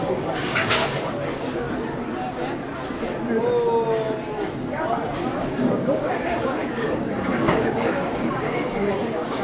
Havremarken, Farum, Denmark - Indoor flea market
Indoor flea market at rush hour. Constant voice background noise. Close tapping sounds from people searching
Brocante en intérieur, très frequentée. Sons de voix continue. Bruit de personnes fouillant à proximité